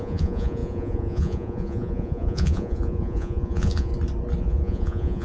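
Irregular light clicks and taps, a few of them sharper, over a steady background hum.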